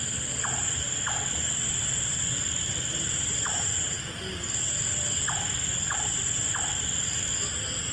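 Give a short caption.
Night insects, crickets, trilling in a steady high continuous chorus that drops out for a moment a couple of times.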